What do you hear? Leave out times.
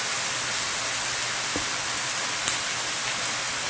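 Chopped onion, scallion and peppers sizzling steadily in hot oil in a stainless steel skillet.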